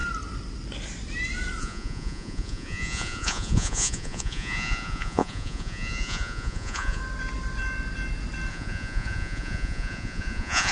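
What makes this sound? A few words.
animal call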